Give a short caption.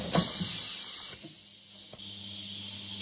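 Bench-top wire stripping and contact crimping machine cycling.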